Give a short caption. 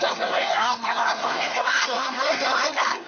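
Several people talking and shouting over one another, loud agitated overlapping voices.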